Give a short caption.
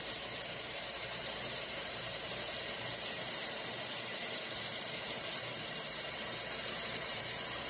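Mist coolant spraying with a steady hiss while a milling machine's end mill cuts a 3D-printed plastic part, with faint steady tones under the hiss.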